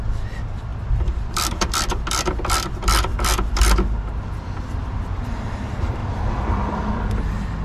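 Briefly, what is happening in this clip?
Socket ratchet clicking as the 13 mm nut on the battery hold-down bracket is run down.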